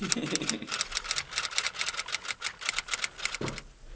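A man laughing, with a run of rapid, evenly spaced clicks, about eight a second, through most of it.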